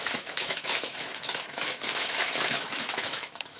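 Close-up crunching and crackling of a frozen watermelon ice bar being bitten at its green end and chewed, a dense run of fine crackles that thins out toward the end.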